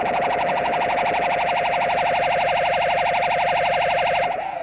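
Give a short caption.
Electric guitar through an Electro-Harmonix Polyflange set to chorus with the blend off and every control at maximum. This gives pure vibrato: a held note wobbling fast in pitch, siren-like.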